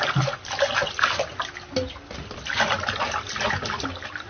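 Small peeled onions being lifted out of a steel basin of water and dropped into a plastic colander: water splashing and dripping, with irregular soft knocks as the onions land.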